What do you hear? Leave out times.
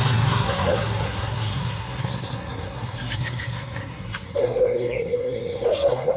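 Birds calling in short, repeated, bending notes throughout, over clusters of quick high chirps.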